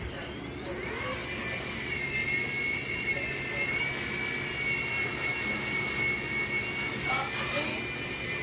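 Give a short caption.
Walkera CB100 micro RC helicopter's twin brushless motors and rotors running with a high whine that sags and rises with the throttle.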